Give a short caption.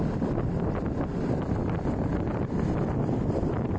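Yamaha motor scooter cruising at around 40–50 km/h: steady engine and road noise under wind rushing over the microphone, with no pauses.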